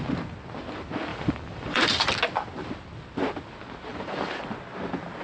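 A hammer with a pykrete (frozen water and newspaper) handle smashing a ball of ice on a concrete ledge: one sharp crack about two seconds in, with a brief crackle of breaking ice right after and a smaller knock about a second later.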